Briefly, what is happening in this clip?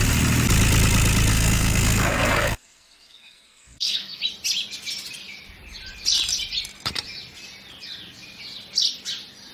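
A motor runs steadily and loudly.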